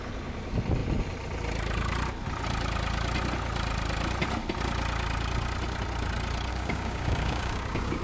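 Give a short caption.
Farm tractor's diesel engine running, revving up louder a few times as it strains to pull a soil-loaded trolley whose wheel is sunk in mud.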